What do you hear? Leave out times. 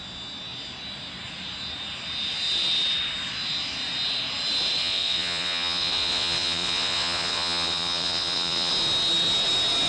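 English Electric Canberra's twin Rolls-Royce Avon turbojets running loud as the aircraft taxis close by: a high whine over a rushing roar.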